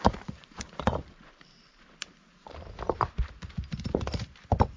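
Stones knocking and clacking against one another as rocks are handled and set into a dry-stone wall: a run of sharp knocks, a quieter pause in the middle, then thicker knocking, loudest near the end.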